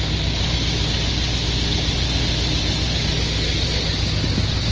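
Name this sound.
concrete mixer truck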